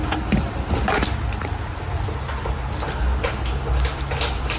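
Light plastic clicks and taps as a small toy blaster is pushed into the holster on a plastic action figure, a handful of separate clicks with the sharpest about a second in.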